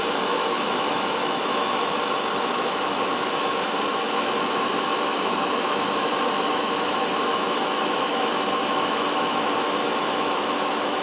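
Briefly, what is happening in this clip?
Motor-driven circular saw on a traveling cross-cutter cutting through a PVC foam board.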